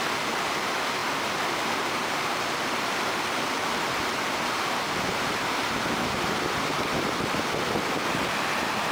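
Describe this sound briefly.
Steady, loud rush of whitewater from a river weir running with three gates open, churning into a standing wave.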